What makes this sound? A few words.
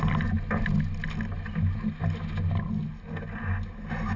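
boat hull water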